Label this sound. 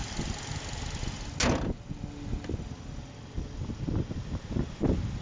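car hood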